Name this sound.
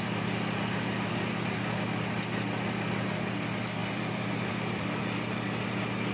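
compost grinder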